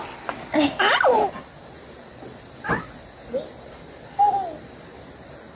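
Steady, high-pitched chirring of insects in the background, with a brief voice about half a second in and a short call just past the middle.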